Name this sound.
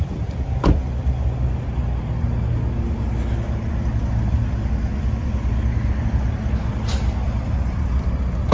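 car door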